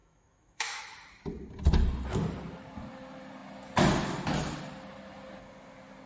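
A wooden door being handled: a sharp knock, then a run of heavy thuds and knocks, with two more strong bangs a couple of seconds later. A steady low hum sets in behind them.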